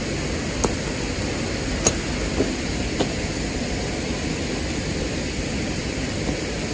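A steady rushing noise with a few light clicks and taps from hands working on the small engine of a wing mower, which is not running.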